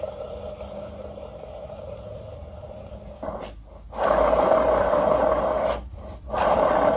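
Mercedes ML500 W164 rear differential, opened up, with its ring gear and bearings turned by hand: a rough, steady rotating noise that comes in spells with short breaks and gets louder from about four seconds in. It is the noise of the damaged differential whose bearings are being replaced.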